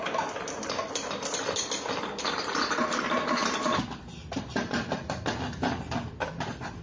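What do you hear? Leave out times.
Many marbles rolling and clattering around a wooden spiral marble-run track, a dense rattle of overlapping clicks.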